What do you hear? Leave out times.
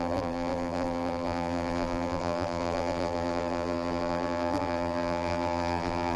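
Ginetta G50 GT4 race car's 3.5-litre V6 heard from inside the cockpit, accelerating hard through the gears.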